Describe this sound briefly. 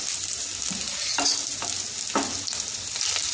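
Batter-dipped bread sandwiches sizzling steadily as they shallow-fry in a non-stick pan, cooking on their first side.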